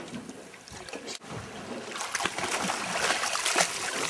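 A New Zealand yellowtail kingfish thrashing and splashing at the surface beside the boat as it is grabbed by hand, the splashing loudest in the second half.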